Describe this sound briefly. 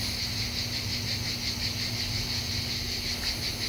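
Steady high-pitched insect chorus with a fast, even pulse, over a faint low hum of room tone.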